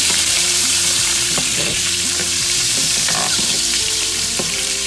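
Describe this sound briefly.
Whole grape tomatoes sizzling in hot olive oil in a frying pan, with scattered sharp pops and clicks.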